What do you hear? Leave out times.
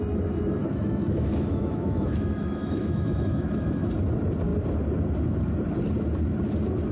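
Steady rumble of a car driving along, heard from inside the cabin: engine and road noise, with no clear change throughout.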